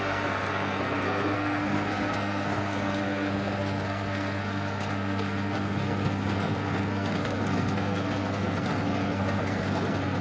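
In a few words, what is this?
tractor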